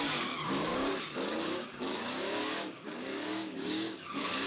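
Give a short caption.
Pickup truck doing donuts: its engine revs hard, rising and falling again and again.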